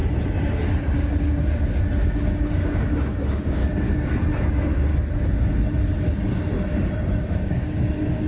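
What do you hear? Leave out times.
CSX freight train's covered hopper cars rolling past close by over a grade crossing: a loud, steady rumble of steel wheels on the rails.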